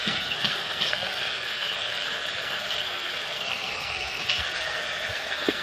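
Water spraying from a garden hose in a steady hiss, wetting freshly laid brickwork to cure it, with a few faint knocks.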